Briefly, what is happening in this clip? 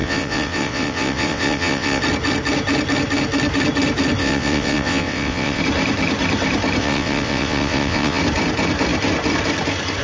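Metal lathe running, its cutting tool working the edge of a spinning steel chaff cutter rotor hub: a steady machine hum with a fast, even pulsing.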